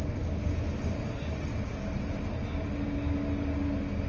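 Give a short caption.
Inside a passenger train running at speed: a steady low rumble of wheels on track.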